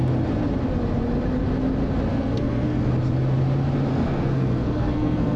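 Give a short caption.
Volvo B9TL double-decker bus's diesel engine running under way with its cooling fan on, heard from inside the passenger saloon.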